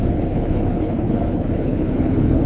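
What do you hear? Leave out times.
Steady low rumble of engine and road noise heard from inside a moving London double-decker bus.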